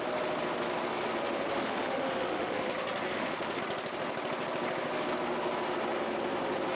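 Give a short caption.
Lanz Bulldog tractor's single-cylinder two-stroke hot-bulb engine running, a loud, rapid, steady train of exhaust beats.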